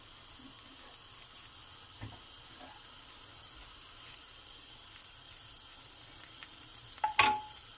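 Butter melting and foaming in a hot nonstick frying pan, sizzling faintly and steadily. A louder knock comes near the end as a wooden spatula goes into the pan.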